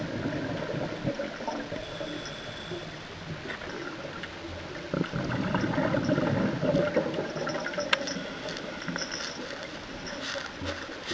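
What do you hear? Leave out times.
Scuba diver's exhaled breath bubbling out of the regulator, heard underwater.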